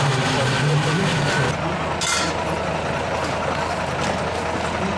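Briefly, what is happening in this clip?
A BK 117 helicopter's turbine and rotor running steadily and loudly.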